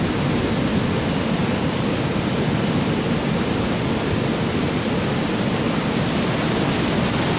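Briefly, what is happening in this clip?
Steady, even rushing noise with no distinct events, fuller in the low range.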